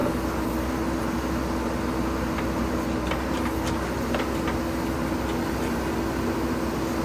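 JCB backhoe loader's diesel engine running steadily under hydraulic load as the backhoe arm swings the bucket over a tipper truck, with a steady hum throughout. A few sharp clinks come about two and a half to four seconds in.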